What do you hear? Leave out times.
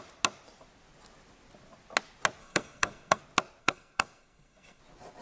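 Work on a timber roof frame: scattered knocks and some scraping.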